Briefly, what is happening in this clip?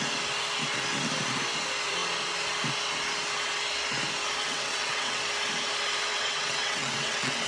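Electric hand mixer running steadily at speed, its beaters whipping egg whites with sugar and cream of tartar toward stiff peaks in a stainless steel bowl.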